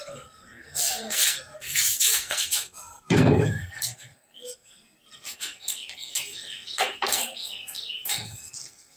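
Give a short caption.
Household handling noises: scattered clicks and knocks.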